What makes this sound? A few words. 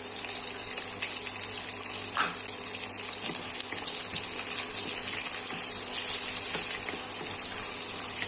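frying oil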